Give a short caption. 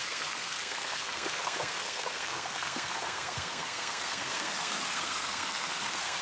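Shallow water rushing steadily down the limestone cascade of the Bua Tong (Sticky) Waterfall, an even hiss of flowing water.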